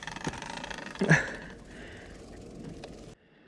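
Steady rushing noise of wind and a mountain bike being handled on loose rocky ground, with faint rattles and clicks and a short grunt a little over a second in. It cuts off abruptly about three seconds in.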